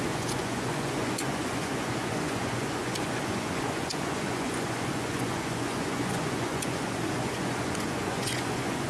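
Steady rush of flowing river water, with a few sharp, irregular crunches as pieces of cooked crab shell are bitten and cracked.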